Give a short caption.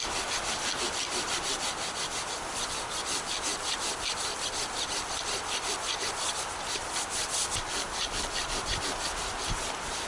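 A hand tool working dry pine wood at a tree trunk in rapid, rhythmic rasping strokes.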